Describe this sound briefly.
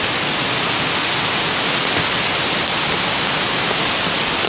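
Steady even hiss of outdoor background noise, with a few faint crackling ticks from the wood fire burning under the cast-iron Dutch oven.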